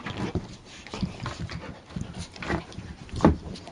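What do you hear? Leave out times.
Dogs panting and scuffling as they roll and wrestle in play.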